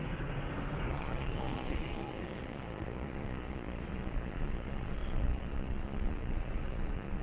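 Steady city street traffic: a continuous low rumble of passing vehicles' engines and tyres.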